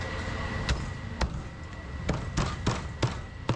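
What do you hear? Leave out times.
Cleaver chopping meat on a chopping block.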